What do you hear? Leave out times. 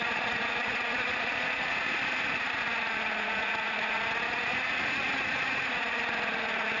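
HPI Savage X SS RC monster truck's small nitro glow engine running, heard close up from the truck itself.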